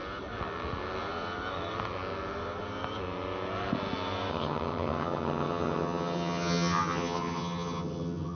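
A drag-racing vehicle's engine at full throttle, revs climbing steadily as it closes in and passes close by about six and a half seconds in, its pitch then dropping as it pulls away.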